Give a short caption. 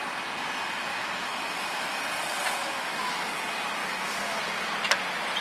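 A diesel multiple-unit train passing the level crossing.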